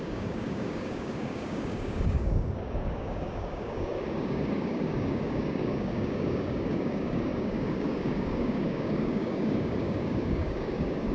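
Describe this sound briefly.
Steady rush of shallow river water running over rocks and a small rapid.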